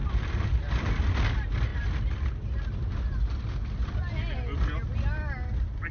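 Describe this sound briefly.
Vehicle driving over a bumpy dirt road, heard from inside the cabin as a steady low rumble.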